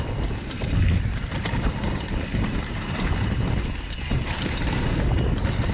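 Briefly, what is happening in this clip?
Wind buffeting the microphone of a camera riding on a downhill mountain bike at speed, over a steady low rumble of tyres on a dirt trail. Frequent clatter and knocks run through it from the bike's chain, frame and suspension over the rough ground.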